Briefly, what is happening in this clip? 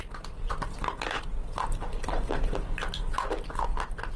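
Slate pencil pieces being bitten and chewed close to the mouth.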